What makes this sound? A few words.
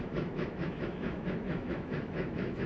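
steam locomotive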